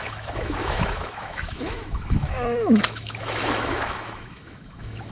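A hooked bass splashing and thrashing in shallow water as it is grabbed by hand, with a steady low hum underneath.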